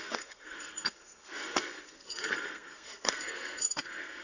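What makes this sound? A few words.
footsteps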